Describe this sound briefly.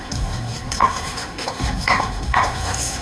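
Chicken wings being shaken and tossed in a covered stainless steel mixing bowl.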